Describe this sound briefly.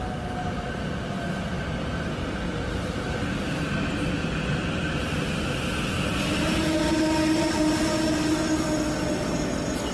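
Rotem Silverliner V electric multiple-unit train pulling into an underground platform and slowing to a stop.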